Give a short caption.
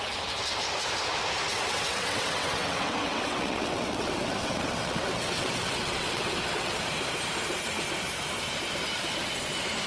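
Metre-gauge passenger train passing behind its GM-EMD GT18LA-2 diesel locomotive: coach wheels clattering over the rail joints in a steady loud rumble.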